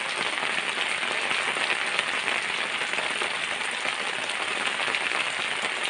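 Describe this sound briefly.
Heavy rain pelting a flat concrete roof covered in standing water, a dense, steady hiss of splashing drops.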